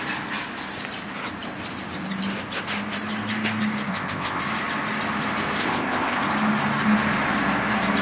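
Grooming scissors snipping through a Yorkshire terrier's coat: a quick run of light metallic clicks, several a second, over a faint low hum.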